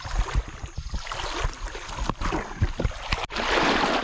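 Water sloshing and splashing as someone wades through knee-deep floodwater, with irregular low thumps throughout and a louder rushing noise over the last second.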